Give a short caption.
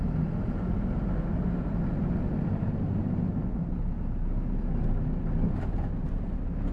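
A city bus's engine and road noise heard from inside the moving bus's cabin: a steady low hum.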